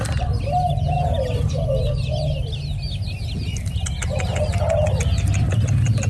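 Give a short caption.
Birds calling.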